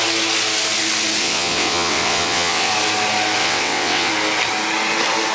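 Boat engine running at one steady pitch over a steady hiss of water and spray.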